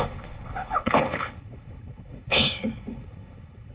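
Kitchen knife cutting through a fresh bamboo shoot onto a wooden cutting board: two short, sharp cuts, a smaller one about a second in and a louder one about two and a half seconds in.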